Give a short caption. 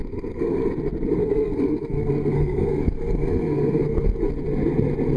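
Steady, muffled underwater rumble: water noise picked up by a waterproof pocket camera held below the surface, with most of the sound low and dull.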